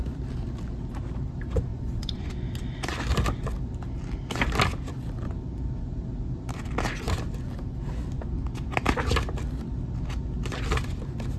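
Pages of a paperback book being turned by hand, a short paper rustle every second or two.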